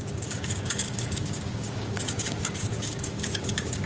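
A felt-tip marker writing on paper: faint, quick scratchy strokes as words are written by hand.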